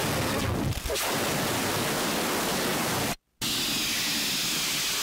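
Very loud, harsh wall of noise from a picture turned into sound with Photosounder. About three and a half seconds in it cuts out for a moment, then returns with a different, brighter texture.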